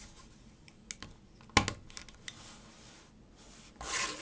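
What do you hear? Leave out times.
LEGO 1x6 plates being handled and pressed together: several short, hissy scrapes of plastic sliding, and a few sharp clicks of plates snapping onto studs.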